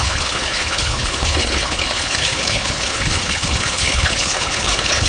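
Pool water trickling steadily, over a low, uneven rumble.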